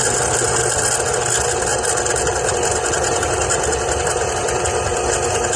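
Electric drill running steadily as a twist bit cuts through the wall of an aluminum tube, sending up curling chips. The steady motor drone takes on a brighter, hissier edge near the end.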